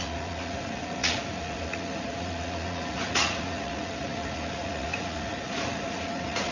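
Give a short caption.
Hot cooking oil in a stainless frying pan giving a few scattered sharp pops.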